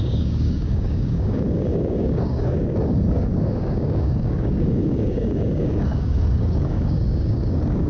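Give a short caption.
Motorcycle engine running at road speed.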